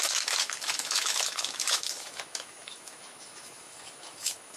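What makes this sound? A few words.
plastic packaging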